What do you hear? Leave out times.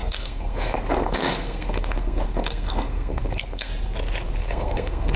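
Close-miked biting and chewing of crumb-topped cream puffs: crackly crunches of the crust with many small clicks, over a low steady hum.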